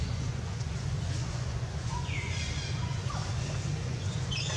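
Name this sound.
animal call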